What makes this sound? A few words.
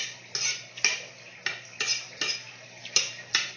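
spoon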